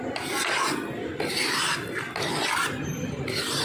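A metal spoon scraping the thick, freshly cooked besan barfi mixture against the inside of a steel pan, in repeated scraping strokes as it is scooped out, with one sharp knock about half a second in.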